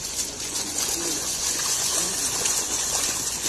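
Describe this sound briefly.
Water splashing and trickling, with faint distant voices.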